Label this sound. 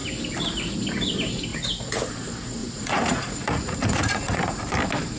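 bird, metal box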